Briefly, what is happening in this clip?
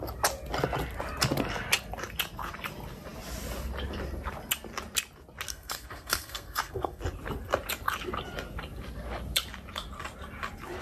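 Close-miked chewing, biting and wet lip-smacking of a person eating curry, with many irregular sharp clicks and squelches.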